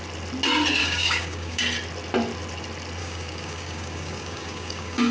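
Steel spoon knocking and scraping a few times as spoonfuls of ghee go into mutton frying in a pressure cooker, with a low steady sizzle in between.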